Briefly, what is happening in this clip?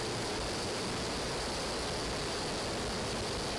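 Classic racing sidecar outfit's engine running hard at speed, heard under heavy wind rush on the microphone.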